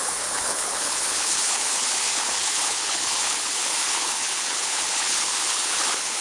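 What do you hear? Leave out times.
A waterfall cascading down a rock face: a loud, steady rush of falling water.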